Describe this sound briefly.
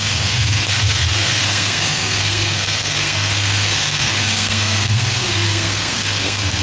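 Chicken satay skewers sizzling steadily on a hot grill pan, over a low hum. Now and then metal tongs click against the pan as the skewers are turned.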